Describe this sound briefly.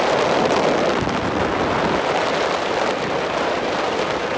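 Wind buffeting the microphone of a moving bike, over a steady drone of vehicle and road noise.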